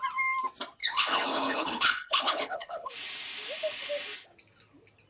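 Small white dog barking in several harsh bursts over the first three seconds, the loudest about two seconds in, followed by about a second of steady hiss.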